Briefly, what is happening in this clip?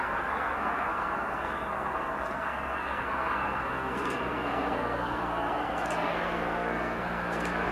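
Jet engine noise of a twin-engine Boeing 757-200F freighter coming in to land, a steady rush.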